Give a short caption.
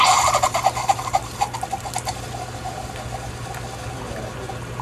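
Keurig single-serve coffee maker brewing into a mug.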